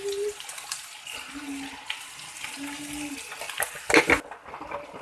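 Sliced onions sizzling softly in oil in a steel kadai as they are stirred with a slotted spatula, with one sharp, loud clatter about four seconds in.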